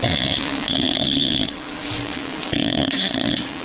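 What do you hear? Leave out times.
Boxer dog snoring in its sleep.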